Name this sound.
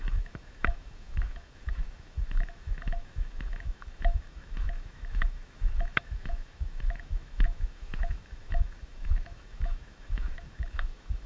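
footsteps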